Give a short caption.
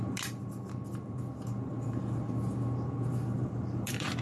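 Light clicks and taps of small computer parts being handled, scattered and irregular.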